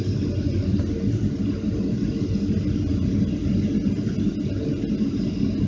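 Boeing 757-200's Rolls-Royce RB211 turbofans running at low power, heard inside the cabin as a steady low rumble while the airliner taxis on the ground.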